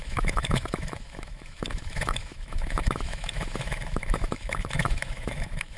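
Mountain bike ridden over a wet, slushy snow-covered trail: the tyres splash through slush and the bike rattles over bumps, with many sharp knocks and clicks over a steady rumble.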